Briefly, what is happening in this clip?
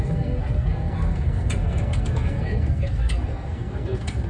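Low steady rumble of a river cruise boat's engine heard from inside the cabin, with passengers talking indistinctly over it.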